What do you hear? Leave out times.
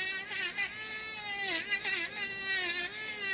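Handheld rotary tool (Dremel) with a sanding band grinding down a thick ram's horn toenail: a buzzing whine that dips in pitch and recovers again and again as the band is pressed onto the nail and eased off.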